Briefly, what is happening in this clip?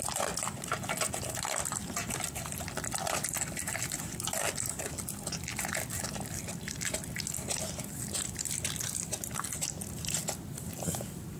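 Dog eating dry kibble from a stainless steel bowl: irregular crunching and sharp clicks as the food is bitten and pushed around the metal bowl.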